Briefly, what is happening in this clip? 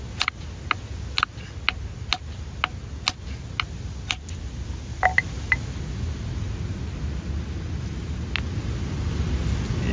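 A hammer striking a stone nodule on a rock to split it open for a fossil.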